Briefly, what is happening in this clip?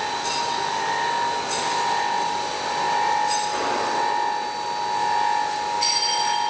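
Twin-screw blown film machine running: a steady high machine whine over a noise bed, with a few short sharp clicks.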